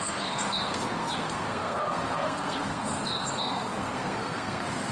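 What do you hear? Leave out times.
Steady outdoor background noise with small birds chirping again and again in short high calls, often in pairs.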